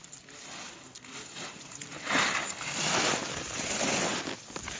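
Skis carving on groomed snow: a scraping hiss of edges on snow that swells loud a little after two seconds in and eases off about a second before the end.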